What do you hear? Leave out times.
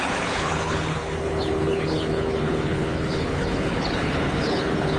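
Electric train running through, led by an FS E.402B electric locomotive, as a steady noisy rumble.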